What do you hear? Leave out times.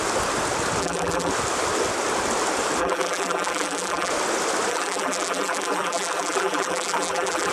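Shallow stream flowing fast over and around rocks in a riffle: a steady, even rush of water.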